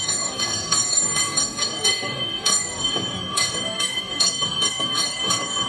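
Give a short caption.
A cable car bell rung in a fast, rhythmic bell-ringing routine, with rapid strikes over the bell's steady ringing tones throughout.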